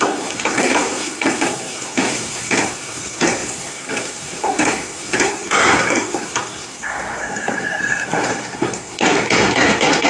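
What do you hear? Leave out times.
Wooden spatula stirring okra frying in oil in a metal pot.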